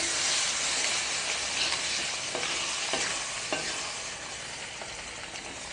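Chicken curry in a metal kadai sizzling and bubbling as water is stirred into the hot fried masala with a wooden spatula, with the spatula scraping and knocking against the pan a few times.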